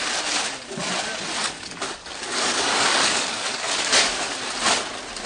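Large plastic sheet rustling and crinkling in irregular swells as it is pulled and spread out by hand, then stepped on.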